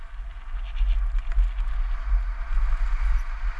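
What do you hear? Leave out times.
Downhill mountain bike on a loose gravel trail at speed: steady tyre crunch and frame rattle under heavy wind rumble on the camera microphone.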